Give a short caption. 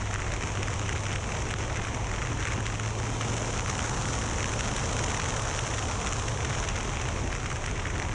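Yamaha FJR1300A's inline-four engine running steadily while the motorcycle is ridden, a low steady drone under heavy wind rushing over the camera's microphone.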